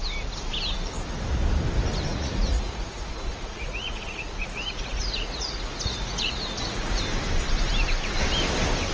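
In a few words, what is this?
birds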